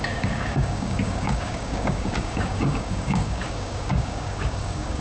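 Light, irregular clicks and taps of small metal engine parts and tools being handled while a dropped pin is worked out of a nitro RC engine, about two or three a second, with two sharper clicks near the middle.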